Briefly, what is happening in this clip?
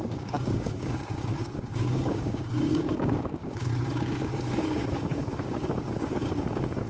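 Royal Enfield Himalayan's 411 cc single-cylinder engine running at a steady, moderate speed, its note swelling and easing a little with the throttle, with tyre noise from a dirt track.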